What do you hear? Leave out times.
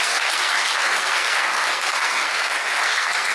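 Audience applauding.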